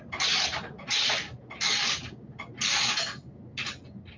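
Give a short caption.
A 7/16 socket ratchet wrench tightens a wheelchair caster's mounting bolt. A few light clicks and handling noises come first.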